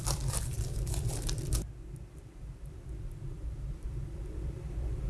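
Crinkling and rustling of a thin plastic film strip and its adhesive backing being handled and peeled, stopping abruptly about two seconds in. A steady low hum runs underneath.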